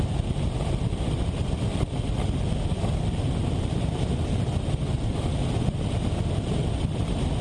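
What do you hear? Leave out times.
Wind rushing over the microphone on a weight-shift trike's wing, mixed with the steady running of its pusher engine and propeller, through the approach to the runway.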